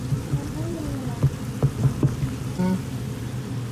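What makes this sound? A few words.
frying meat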